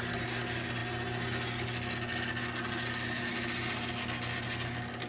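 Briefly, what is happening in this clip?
LiftMaster 3595 chain-drive garage door opener running with its trolley disconnected from the door and its chain slack: a steady motor hum under a buzzing rattle, which comes from the inner trolley vibrating, not the opener.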